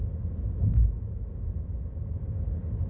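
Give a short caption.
Car driving on a narrow paved road, heard from inside the cabin: a steady low engine and tyre rumble with a faint steady hum.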